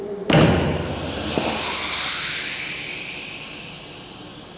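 Heavy stainless-steel containment door swinging shut with a loud thud about half a second in and a smaller click a second later. A hiss of air follows and fades over a few seconds as the door seals.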